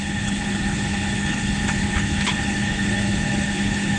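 Steady cabin noise inside a jet airliner on the ground: a constant low hum with faint steady whining tones over it. A few light clicks come about two seconds in.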